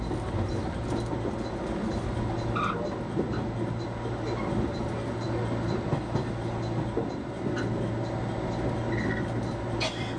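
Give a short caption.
Ride noise inside a JR 415 series electric train: a steady low hum and rumble of wheels on rail, with scattered clacks as the wheels cross rail joints and points.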